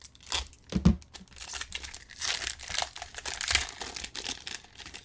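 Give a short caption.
Blue foil wrapper of a Topps Inception baseball card pack crinkling and tearing as it is ripped open by hand.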